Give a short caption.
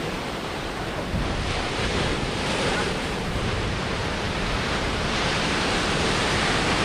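Ocean surf breaking and washing up a sandy beach in a steady, continuous rush, with wind rumbling on the microphone.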